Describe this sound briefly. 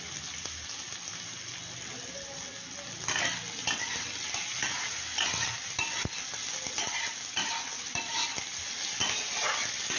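Sliced onions, tomatoes and green chillies frying in oil with a steady sizzle, while a spatula stirs them, scraping and knocking against the pan.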